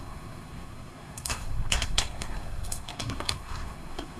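Computer keyboard being typed on: irregular clicking keystrokes, busiest around two seconds in.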